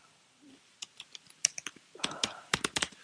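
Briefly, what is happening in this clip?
Typing on a computer keyboard.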